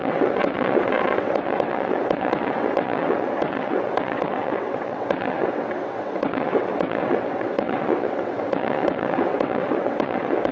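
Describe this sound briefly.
Fireworks going off.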